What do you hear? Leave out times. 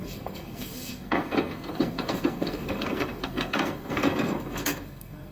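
Washing machine being taken apart by hand: a screwdriver working out screws and plastic and sheet-metal parts being handled and lifted off, giving an irregular run of clicks, knocks and rattles.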